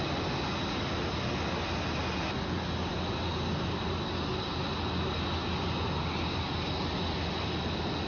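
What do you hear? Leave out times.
HH-60 Pave Hawk helicopter flying low: a steady high turbine whine over a low rotor hum.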